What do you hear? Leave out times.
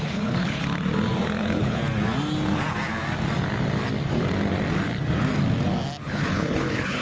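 Motocross dirt bike engines revving up and down as two bikes ride close together around a dirt track, the pitch rising and falling as the riders open and close the throttle.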